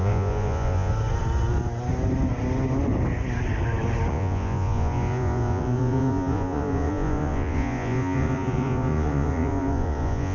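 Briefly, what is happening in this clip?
Racing kart's engine heard from onboard at full race pace, its pitch climbing steadily as it accelerates and dropping sharply several times as the kart slows for corners.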